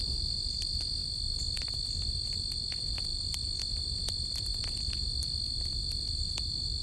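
Steady high-pitched chorus of crickets, with scattered sharp crackles from a small campfire burning in a fire pit and a low rumble underneath.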